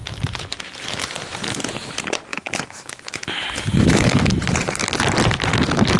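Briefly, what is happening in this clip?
Courier package being torn open by hand: the packaging crinkles and tears in irregular bursts.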